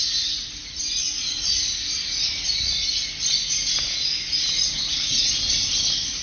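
Many caged finches chirping and chattering together in a dense, continuous chorus, with a steady low hum underneath.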